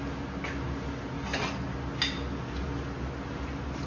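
A few light clinks and knocks of kitchen utensils as a wooden spoon is drawn from a crock of cooking utensils, over a steady low hum.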